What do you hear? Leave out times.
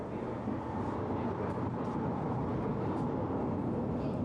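SMRT C751B metro train running, heard from inside the carriage.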